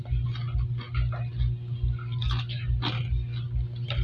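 Crunchy Mang Juan Vegetable Chicharron snack being chewed: irregular crisp crackles over a slow, even chewing rhythm. A steady low hum runs underneath.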